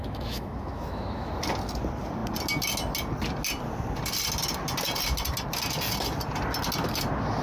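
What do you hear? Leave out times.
Someone climbing an aluminium ladder while carrying concrete roof tiles: a run of sharp clicks and knocks from the tiles and boots against the ladder.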